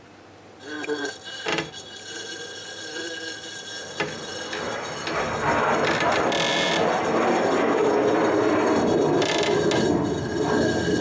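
A bumblebee buzzing and rattling against the inside of a glass vase, starting about half a second in and growing louder from about five and a half seconds in, with a few sharp clicks.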